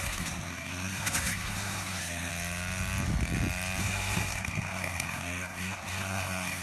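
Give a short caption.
Petrol brush cutter engine running at high speed while cutting thick grass and vines. Its pitch dips and recovers again and again as the blade bites into the growth.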